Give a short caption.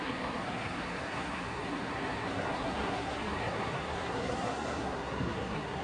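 A RandstadRail light-rail tram approaching along street track.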